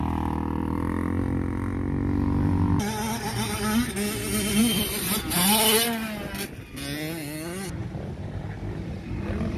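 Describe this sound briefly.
Motocross dirt bikes on the track.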